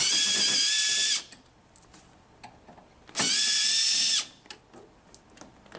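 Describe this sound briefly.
Cordless drill-driver with a Phillips bit backing out the screws of a plastic cover.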